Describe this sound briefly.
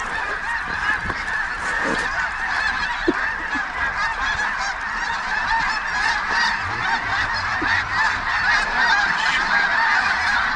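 A large flock of snow geese calling: a dense, unbroken chorus of honks that swells steadily louder as the flock comes in.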